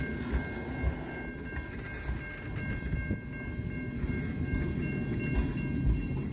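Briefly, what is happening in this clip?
Freight cars rolling past at a grade crossing: a low rumble of wheels with clacks and knocks over the rail joints.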